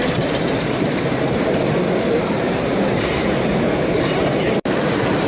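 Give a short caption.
A small live-steam garden-railway locomotive running along its track, heard over the steady chatter of a busy exhibition-hall crowd.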